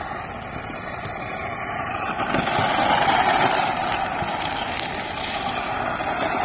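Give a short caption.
Tamiya CC-01 radio-controlled rally car, rear-wheel drive, driving on gravel: the electric motor and gears whine steadily, with tyres on loose stones.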